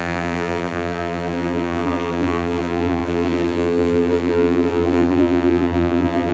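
Steady machine hum with a held droning tone, growing slowly louder through the middle.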